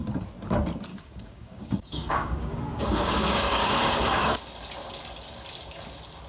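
Dishes and a mug knocking and clinking at a kitchen sink, then a tap running for about a second and a half before it is shut off abruptly.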